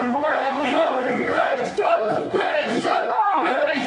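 A small crowd of wrestling spectators shouting, many voices overlapping at once.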